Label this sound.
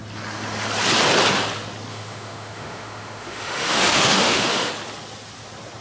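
sea waves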